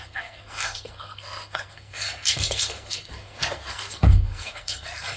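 Boston terrier playing rough with a person's hands: scattered clicks and rustles of its mouthing and pawing, with one heavy thump about four seconds in as it jumps up at the hand.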